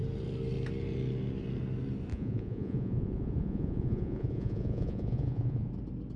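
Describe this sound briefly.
1983 Honda CR480R's two-stroke single-cylinder engine idling steadily.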